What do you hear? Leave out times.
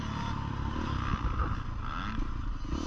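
Husqvarna FC 450's 450 cc single-cylinder four-stroke engine being ridden hard, its pitch rising and falling again and again as the throttle is rolled on and off, with a couple of short drops in level.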